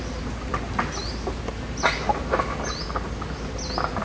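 A woven plastic sack rustling and crinkling in short, scattered crackles as a young monkey moves about inside it. Several short, high bird chirps come through over it.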